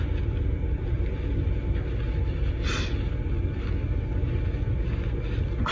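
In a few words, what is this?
sneeze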